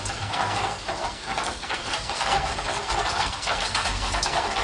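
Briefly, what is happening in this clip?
Heavy rain in a thunderstorm.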